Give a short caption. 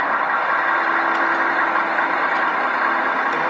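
Steady simulated diesel truck engine sound from a radio-controlled tow truck, running continuously as it tows a model tractor unit.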